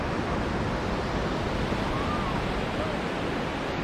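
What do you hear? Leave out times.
Steady rush of surf breaking on a sandy beach, mixed with wind on the microphone.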